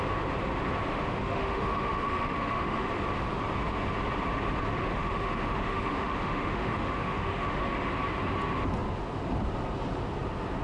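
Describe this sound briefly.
Steady road and engine noise of a car driving at highway speed through a tunnel, heard from inside the cabin, with a steady high-pitched hum.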